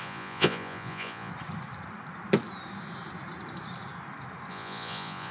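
Two sharp knocks about two seconds apart as a long carbon fishing pole is shipped back and handled on the tackle box, over a steady outdoor hiss.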